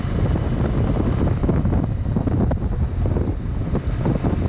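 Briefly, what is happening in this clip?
Wind rushing and buffeting over the microphone while riding a 2018 BMW R 1200 GS, with the motorcycle's boxer-twin engine running underneath at a steady pace.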